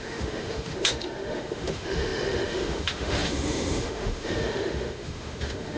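Close, hushed sounds from inside a hunting blind: breathing and small movements, with a sharp click about a second in and a brief hiss of breath or rustling a little past halfway.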